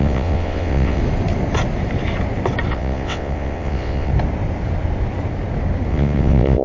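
Wind buffeting the microphone of a camera riding along, over a steady low rumble from the wheels on rough paving, with a few faint clicks and a short pitched sound near the end.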